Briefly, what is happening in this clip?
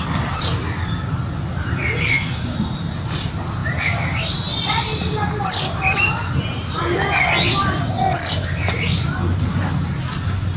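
Birds chirping and calling, short calls scattered throughout, some in short pitched runs.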